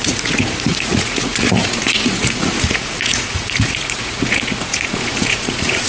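Several young puppies licking and nibbling at a person's bare palm: faint wet smacking and lapping clicks at irregular intervals.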